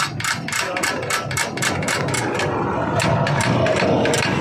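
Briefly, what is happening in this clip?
Toyota Hilux Revo rear drum brake being worked with a screwdriver at the shoe adjuster.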